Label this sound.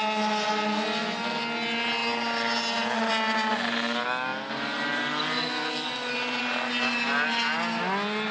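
scooter engine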